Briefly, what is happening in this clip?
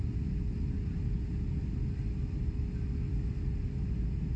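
Cabin noise inside an Airbus A320-family airliner on its landing approach: a steady low rumble of the jet engines and rushing air, with a steady hum running through it.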